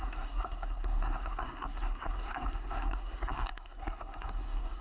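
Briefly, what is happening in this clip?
Steady low wind rumble on the microphone of a camera riding on a mountain bike, with frequent rattles and knocks as the bike rolls over a rough, grassy dirt trail.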